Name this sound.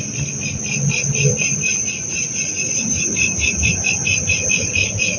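cricket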